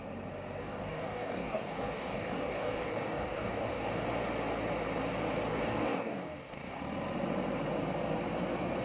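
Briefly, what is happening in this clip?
JCB backhoe loader's diesel engine working under load as it pushes soil and lifts a full front bucket, getting louder and quieter by turns and dropping off abruptly a few times.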